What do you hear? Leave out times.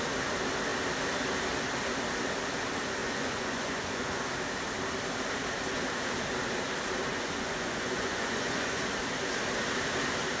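Heavy rain falling steadily, an even, unbroken hiss of downpour.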